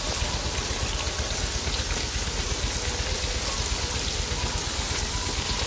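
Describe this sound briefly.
Vegetable pakoras sizzling and bubbling in hot oil in a karahi, a steady frying hiss with fine crackles.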